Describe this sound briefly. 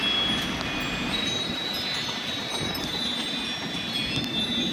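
Porch wind chimes ringing on and on in gusty storm wind, their tones layered over a steady rush of wind.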